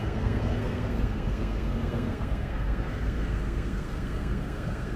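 City traffic: a steady low rumble of vehicles, with an engine's hum wavering through the first half.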